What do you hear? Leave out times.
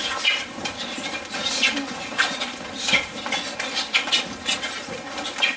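A group of taekwon-do practitioners kicking as fast as they can: a rapid, irregular run of swishes and snaps of their cotton uniforms, mixed with bare feet slapping and shuffling on the floor.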